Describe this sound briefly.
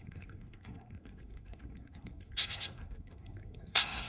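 Rainbow lorikeet chicks making repeated short, high-pitched begging calls as they are spoon-fed formula.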